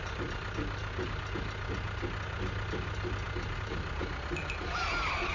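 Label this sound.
steam train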